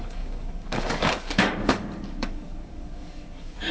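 Kitchen handling noises: a few short clicks and rustles of items being handled on the counter, clustered about one to two and a half seconds in.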